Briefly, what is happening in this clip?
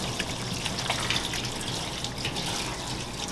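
Kitchen spray tap running onto hands in a stainless steel sink during hand washing.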